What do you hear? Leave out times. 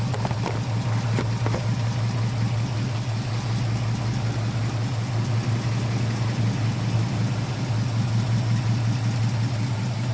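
Subaru Impreza WRX's turbocharged flat-four boxer engine idling steadily.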